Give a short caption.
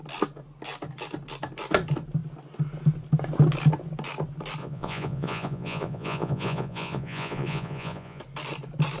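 Hand ratchet wrench clicking in repeated runs while undoing nuts on a moped engine, with metal tools clinking.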